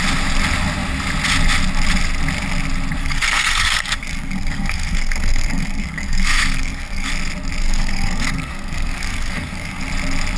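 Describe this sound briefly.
SUV driving across deep snow, heard from a camera mounted on its outside: steady wind rush over the microphone with engine and tyre rumble beneath, and scattered knocks throughout.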